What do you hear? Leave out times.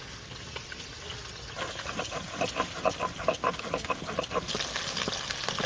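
Fish slices frying in hot mustard oil in a metal karahi.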